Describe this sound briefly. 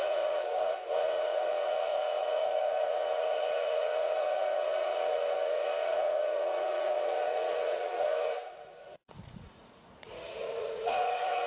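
Steam locomotive's chime whistle sounding a chord of several notes over steam hiss.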